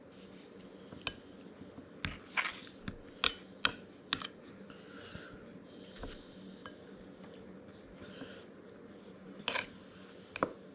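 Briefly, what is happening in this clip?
Metal spoon and fork clicking and scraping against a ceramic bowl as melted chocolate is stirred and apple slices are dipped, in scattered sharp taps.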